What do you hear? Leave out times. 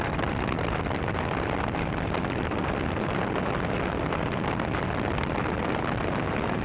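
Loud, steady wind rush on a bike-mounted microphone, with the Triumph Bonneville's parallel-twin engine running underneath at an even cruising speed. No gear changes or changes in pace stand out.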